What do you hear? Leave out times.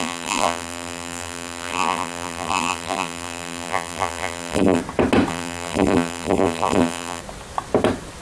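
Screwdriver prying and tapping at the snap fits of a Proxxon TBS 12 drill press head housing, working it open: a string of irregular small clicks and taps.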